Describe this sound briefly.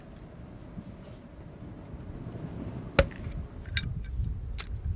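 Chrome flip-top petrol lighter clicking open with a ringing metallic clink, its flint wheel struck several times in a burst of sharp clicks, to light a fire-starter cube.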